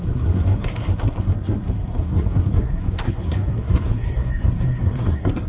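Outboard motor of a small fishing boat running steadily, with a few knocks and clatters against the boat. Faint held tones that step up and down in pitch sound over it.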